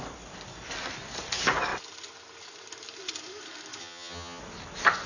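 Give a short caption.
Paper pages of a thick handbound book being turned and leafed through by hand: repeated crisp rustles and flutters of flipping pages.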